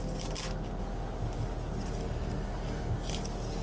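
Tarot cards being handled as a card is drawn from the deck: a few brief scratchy slides and flicks of card stock near the start and again about three seconds in.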